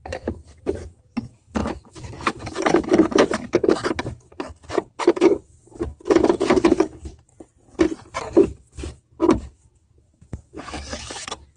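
Hands working at the plastic cabin air-filter housing under a car's dashboard: irregular taps, scrapes and rubbing, with a longer rustle about eleven seconds in.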